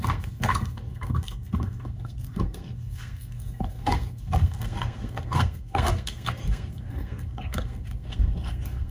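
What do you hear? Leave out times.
German shorthaired pointer chewing an air-dried, hair-on whole pig foot: irregular gnawing with sharp crunches as her teeth work the bone and skin. The louder crunches come in the first two-thirds.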